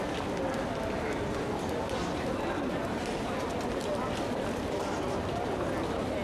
Recorded on a bench next to the escelator